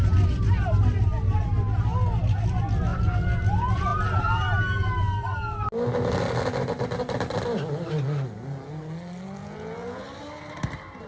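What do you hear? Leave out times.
Car engines idling with a steady low drone, a police siren wailing over it and crowd voices around.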